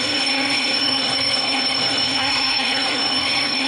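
Built-in electric air pump of a SoundAsleep Dream Series air mattress running steadily as it tops the mattress up to full inflation: an even rush of air with a steady motor hum and a high whine.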